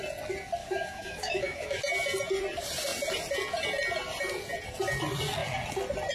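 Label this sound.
sheep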